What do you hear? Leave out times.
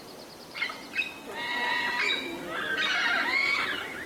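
A flock of nanday parakeets calling, many shrill screeching calls overlapping. They come in two bouts.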